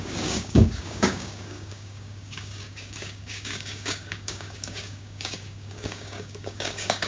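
Scissors snipping open a paper envelope in a run of short cuts, with paper crackling as it is handled. A dull thump about half a second in as someone sits down on a bed.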